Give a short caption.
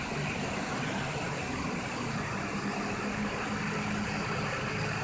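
Vans and lorries driving onto a roll-on/roll-off ferry's vehicle deck, their engines making a loud, steady low rumble.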